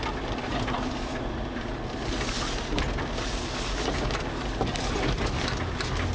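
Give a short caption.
Storm surf breaking on a rocky breakwater, with strong wind buffeting the microphone in a continuous low rumble; the noise swells now and then as bigger waves break.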